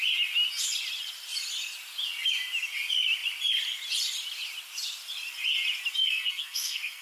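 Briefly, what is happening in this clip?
Small birds chirping and singing, many short calls overlapping without a break, over a faint steady hiss.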